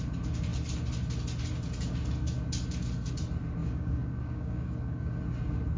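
Steady low room hum from an appliance, with a thin steady high whine. From about half a second to about three and a half seconds in come faint quick sticky clicks and crackles of hands pinching soft dough closed.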